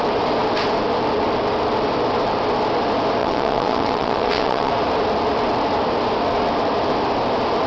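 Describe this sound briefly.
Paint spraying equipment running steadily, a constant loud motor hum with a rush of air.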